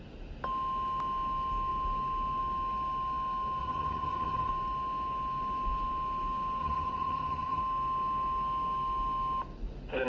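NOAA Weather Radio warning alarm tone: a single steady beep near 1 kHz (the 1050 Hz alert tone) through a Midland weather radio's small speaker. It starts about half a second in, holds for about nine seconds and cuts off just before the end. It signals that a warning-level alert, here a tornado warning, is about to be read.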